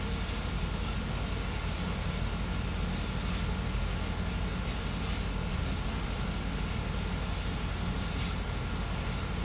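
3D printer running a fast print: a steady low hum with a faint steady tone, broken again and again by quick scratchy high-pitched bursts as the toolhead moves.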